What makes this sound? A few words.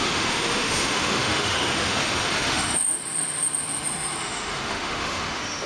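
truck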